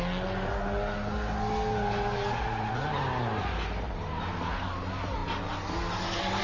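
A car's engine revving hard on the track with tyres squealing as it is driven hard; the engine pitch climbs near the start, drops about two and a half seconds in, and climbs again near the end.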